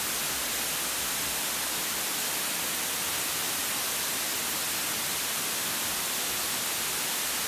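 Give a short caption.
Water pouring over the face of an overflowing masonry dam, spilling its full reservoir after heavy rain.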